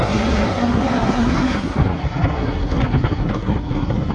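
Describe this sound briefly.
Wind rushing over the camera microphone and the wheels rumbling on the track as the Intamin inverted launched coaster train runs at speed.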